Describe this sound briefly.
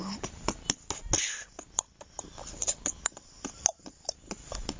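A boy beatboxing: a quick run of sharp mouth clicks and pops.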